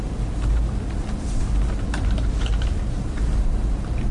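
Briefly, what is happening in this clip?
Typing on a computer keyboard: scattered, uneven keystroke clicks over a steady low hum.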